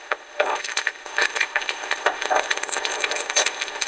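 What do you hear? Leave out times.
Small metal lathe running at raised spindle speed for a fine finishing pass on a steel part, a steady whine with several fixed tones.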